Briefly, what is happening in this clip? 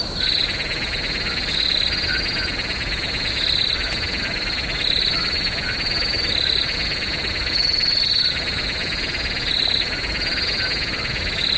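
Night pond ambience: crickets trill steadily.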